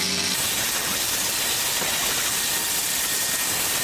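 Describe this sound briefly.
Handheld angle grinder running against the cut end of a cherry log, grinding the top of a bench leg flat.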